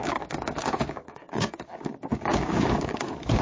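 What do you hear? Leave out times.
Clear plastic packaging being handled.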